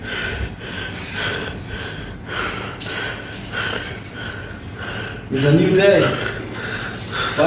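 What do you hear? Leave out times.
A man breathing hard after a heavy set of deadlifts: repeated heavy breaths.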